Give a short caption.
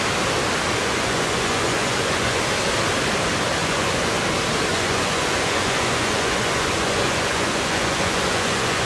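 Rocky mountain stream rushing over boulders and a small waterfall: a steady, even rush of water.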